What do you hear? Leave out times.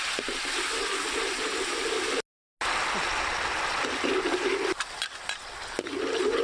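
Red sauce sizzling in hot oil in a metal wok, stirred with a metal ladle that scrapes and taps against the pan.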